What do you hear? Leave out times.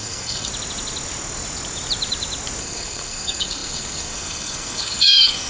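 Steady, high-pitched chorus of summer insects such as crickets.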